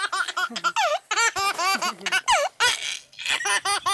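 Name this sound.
baby laughing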